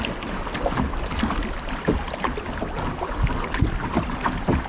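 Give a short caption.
Inflatable canoe being paddled down a small river: irregular paddle splashes and knocks over the steady rush of flowing water.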